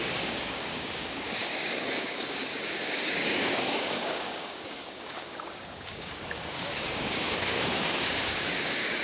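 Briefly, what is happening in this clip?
Waves breaking on a sandy beach.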